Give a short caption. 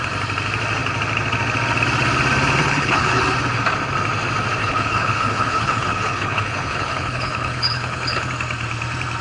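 Honda CB750 inline-four engine running on the move.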